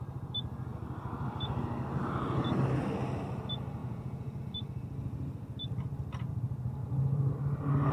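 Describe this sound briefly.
Motorcycle engine idling steadily.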